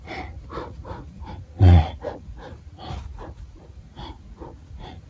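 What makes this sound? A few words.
human breathing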